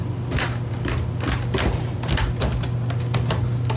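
Footsteps coming down wooden stairs: a run of irregular knocks and clicks, over a steady low hum.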